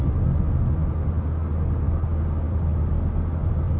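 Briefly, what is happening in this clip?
Steady road and engine noise inside a moving car's cabin: a continuous low rumble of tyres and engine at cruising speed.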